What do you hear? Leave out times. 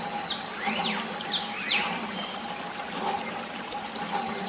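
A thin stream of water from a mini water pump's hose splashes and trickles onto a plastic toy car, over a small pump motor's steady hum.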